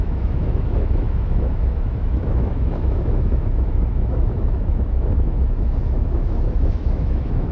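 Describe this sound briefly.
Wind buffeting the microphone: a steady low rumbling noise, with no distinct engine note or other event standing out.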